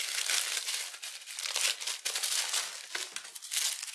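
Tissue paper crinkling and rustling continuously as hands unwrap a paper-wrapped notebook, with the paper tape and strap being pulled away from the wrapping.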